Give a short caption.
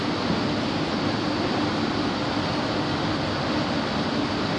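Steady, loud machine noise of a running E60-H comber and its gear drive, with a low hum and a thin high whine over an even rushing din.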